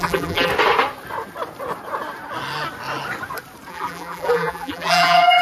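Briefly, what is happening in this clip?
A large flock of free-range chickens clucking and scuffling around scattered feed.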